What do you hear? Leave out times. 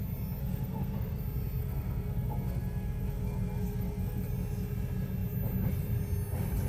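Copenhagen Metro train running along the track, heard from inside the car.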